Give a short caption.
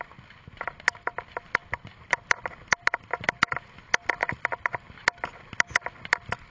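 Bicycle rattling and clattering as it rides over a bumpy dirt trail: a constant stream of sharp knocks and rattles from the bike over the rough ground, over tyre and rolling noise.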